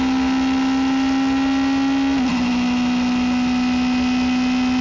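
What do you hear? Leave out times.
Norma M20 FC sports prototype's engine at full throttle, heard onboard.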